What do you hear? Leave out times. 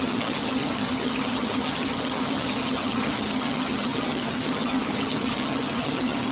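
Steady recorded rain: an even, unbroken hiss, with a steady low binaural tone held underneath.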